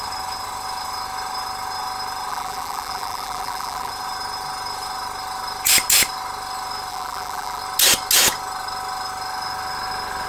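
Air compressor running steadily, pumping air through a spark-plug adapter into a model engine's cylinder to pressure-test the seal of its Viton O-ring piston, building toward 40 psi. Two pairs of short, loud sounds stand out over it about six and eight seconds in.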